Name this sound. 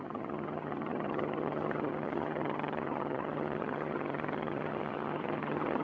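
helicopter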